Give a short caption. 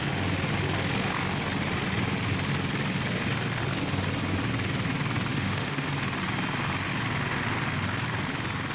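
AH-64 Apache attack helicopter running on the ground with its twin turboshaft engines and main rotor turning: a steady, loud rotor beat under a thin high turbine whine.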